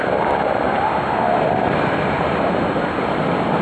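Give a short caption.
Jeep Grand Cherokee SUV driving slowly through snow: a steady mix of engine and tyres on snow under wind noise on the microphone, swelling a few times.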